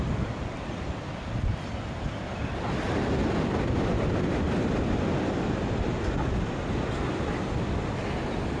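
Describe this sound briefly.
Surf and churning white water rushing steadily, with wind buffeting the microphone.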